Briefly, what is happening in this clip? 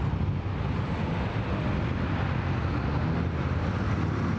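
A Mercedes-Benz city bus pulling through a junction, its engine running with a strong, steady low drone.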